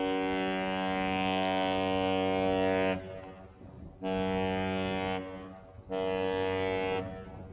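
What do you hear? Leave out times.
The Edgar B. Speer's ship whistle sounds the captain's salute, one long and two short blasts of a deep, steady horn.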